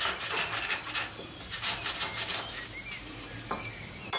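A whole red apple rasped back and forth on a flat metal hand grater, in quick scraping strokes about three to four a second. The strokes die away after about two and a half seconds, with a single sharp click near the end.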